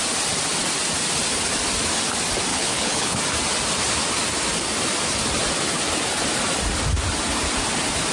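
Steady rush of running water from a mountain stream or small waterfall beside the trail. A few low thumps come near the end.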